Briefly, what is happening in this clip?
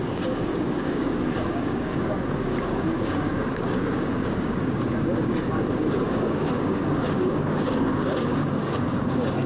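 Steady road and engine noise of a car driving slowly, heard from inside the vehicle.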